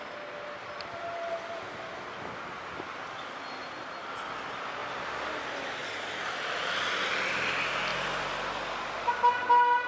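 Busy city street traffic, with a bus passing close and the noise swelling to a peak partway through. Near the end a vehicle horn gives a few short, loud toots.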